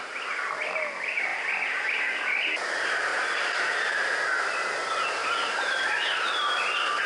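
A chorus of songbirds chirping and calling, with many short overlapping notes over a faint hiss. The background changes abruptly about two and a half seconds in.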